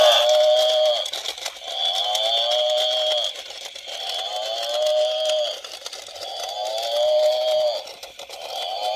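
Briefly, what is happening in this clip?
Battery-operated toy buffalo walking.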